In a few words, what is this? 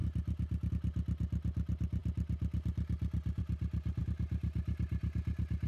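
motorcycle engine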